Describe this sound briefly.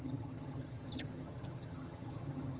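Eaglet chicks in the nest giving short, high-pitched squeaking peeps at irregular intervals, over a steady low hum.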